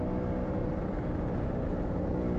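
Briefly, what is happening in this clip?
Scooter engine running under way at road speed, its note rising and falling with throttle and gear changes, over steady wind roar on the microphone.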